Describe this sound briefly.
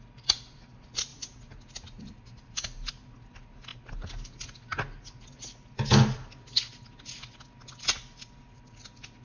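Scissors snipping and cracking through Dungeness crab shell: an irregular string of sharp snips and cracks.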